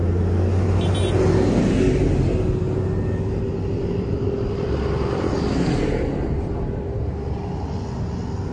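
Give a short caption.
Diesel tractor engines running as a line of tractors drives past, one after another, sped up to double speed.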